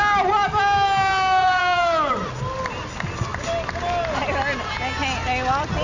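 A voice calling out one long drawn-out word that slides down in pitch at the end, followed by scattered spectator voices.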